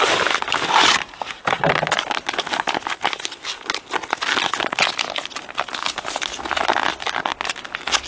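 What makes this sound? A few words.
plastic packaging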